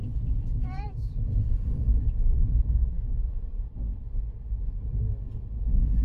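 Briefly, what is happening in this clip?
Running noise of a moving passenger train heard from inside the coach: a steady, loud low rumble of wheels on the track.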